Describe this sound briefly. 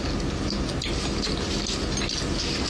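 Close-up eating sounds.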